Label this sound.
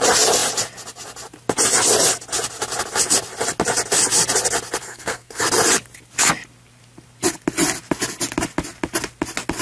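marker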